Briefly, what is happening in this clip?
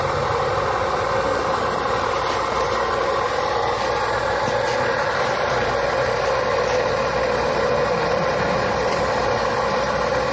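Steady whirring of a radio-controlled scale excavator and dump truck at work as soil is loaded into the truck's bed.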